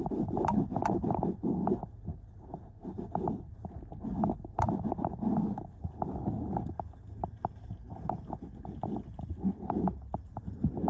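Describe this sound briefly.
A car's floor carpet being scrubbed by hand with a cloth: irregular rubbing and scuffing strokes in uneven bursts, with a few sharp clicks.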